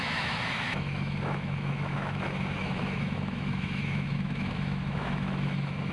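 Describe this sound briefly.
AH-64 Apache helicopter running on the ground and lifting off.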